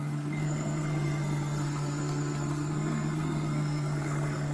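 Oscillating spindle sander running with a steady hum while its sanding drum grinds the finger choil of a knife blade held against it.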